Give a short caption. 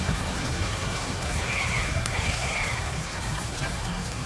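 Steady rain falling in a forest.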